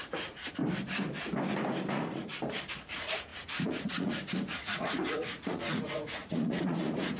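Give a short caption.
Hair being scraped off a scalded pig carcass, rapid rasping strokes.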